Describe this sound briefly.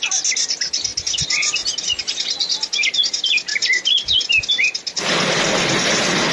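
Small birds chirping over a fast, high insect trill.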